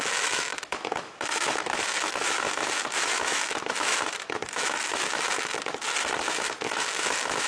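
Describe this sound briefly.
Fireworks display going off.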